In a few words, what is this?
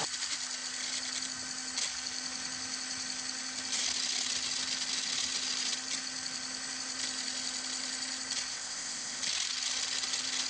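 toy motor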